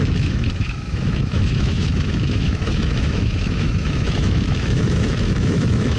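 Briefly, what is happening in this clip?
Steady rush of wind buffeting the microphone of a camera on a motorcycle riding at speed, with the bike's engine and road noise underneath.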